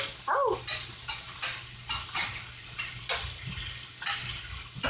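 Spatula knocking and scraping against a cast-iron skillet as chunks of browning meat are stirred and turned, an uneven run of clicks a few times a second, the loudest just after the start.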